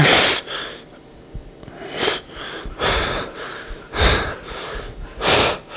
Sound effects > Human sounds and actions
Male Heavy Breaths
Breath, Breathe, Breathing, Exhale, Exhaustion, Grunt, Male